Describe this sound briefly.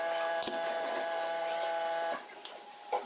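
Sharp clicks and taps from a plastic edge-banding strip being bent and pressed around the rim of a round wooden tabletop.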